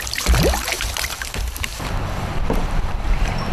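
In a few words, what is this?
fish splashing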